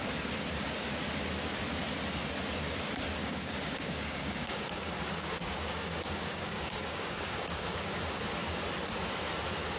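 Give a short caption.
Rushing stream water, steady throughout, with a machete chopping bamboo.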